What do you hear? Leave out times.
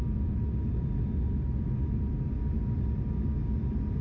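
Airliner cabin noise during descent: a steady engine and airflow drone with a constant high whine running through it.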